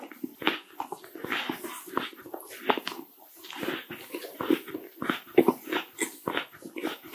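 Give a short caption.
Close-miked chewing with wet mouth clicks and smacks, irregular and continuous.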